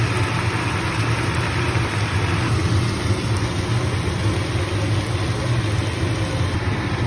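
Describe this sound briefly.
Meat frying in oil in a pan: steady sizzling over a low hum.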